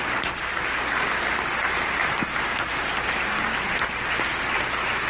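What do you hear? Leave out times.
Audience applauding, with a few sharp individual claps standing out.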